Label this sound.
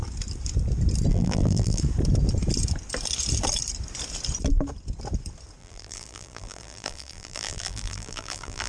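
ice axe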